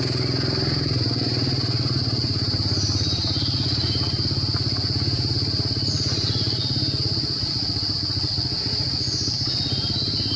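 A small engine running steadily nearby with a low, rapidly pulsing hum that eases off a little about seven and a half seconds in. A steady high-pitched insect drone and a few short chirps sit above it.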